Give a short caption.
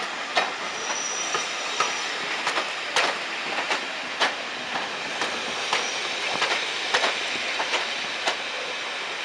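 Train of passenger coaches rolling past, its wheels clicking over rail joints. The sound slowly fades as the train moves away.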